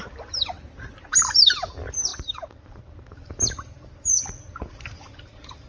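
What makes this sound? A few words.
otter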